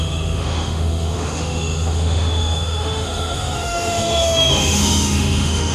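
Electric ducted-fan whine of a Phase 3 F-16 radio-controlled model jet flying overhead. It grows louder, then falls in pitch as the jet passes about four seconds in.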